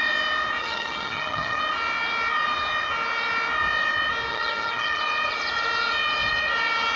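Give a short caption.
German two-tone emergency sirens (Martinshorn) of an approaching ambulance and fire engines, alternating steadily between a high and a low tone, with several horns overlapping and growing louder as the convoy nears.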